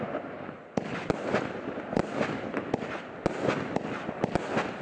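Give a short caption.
Prestigious Pyrotechnics MEGAMIX compound firework cake firing.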